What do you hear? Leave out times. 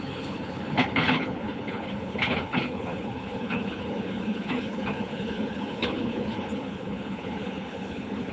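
Diesel engines of two tracked hydraulic excavators, a JCB JS215 and a Tata Hitachi 210, running steadily under working load.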